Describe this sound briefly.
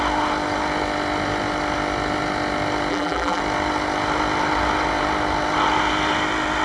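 Jawa 20 Pionýr moped's 50 cc two-stroke single-cylinder engine running at a steady cruising speed while being ridden, heard from the rider's camera.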